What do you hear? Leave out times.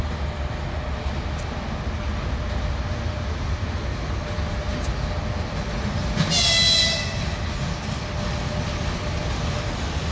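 EP1 electric locomotive approaching with a passenger train over a steady low rumble.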